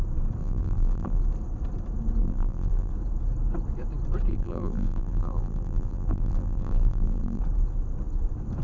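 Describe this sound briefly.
Car cabin noise while driving slowly on a gravel road: a steady low rumble of engine and tyres, with faint bits of voice.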